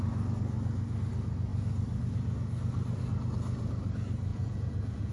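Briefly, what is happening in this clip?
CSX diesel freight train rolling past.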